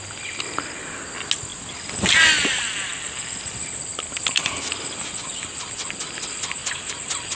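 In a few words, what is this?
insects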